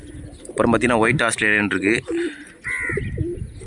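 A flock of domestic pigeons cooing.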